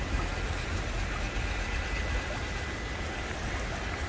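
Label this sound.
background noise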